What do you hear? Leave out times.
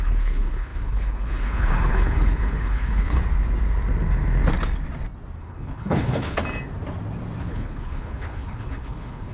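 Tow truck driving, heard from a camera mounted on its bed.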